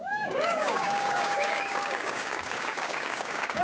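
Audience applause and cheering breaking out just after the start, with whoops and one long held whistle about a second in.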